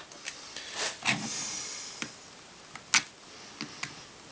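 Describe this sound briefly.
Small screwdriver prying and scraping at the seam of a Flip Ultra camcorder's casing, with handling of the camcorder: irregular sharp clicks and scrapes.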